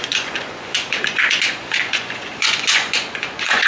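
Plastic buttons on Nintendo GameCube controllers clicking as they are pressed, in quick irregular clusters.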